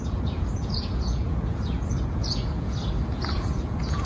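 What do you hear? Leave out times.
Small birds chirping.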